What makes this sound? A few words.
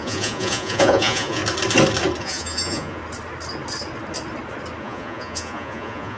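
bangles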